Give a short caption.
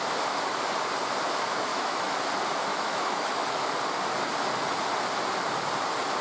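Torrential rain pouring down with a loud, steady rush that does not let up.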